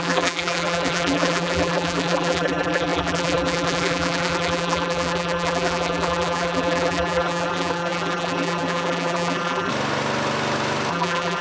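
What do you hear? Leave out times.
Briggs & Stratton 35 Classic lawnmower engine pull-started, catching at once and running.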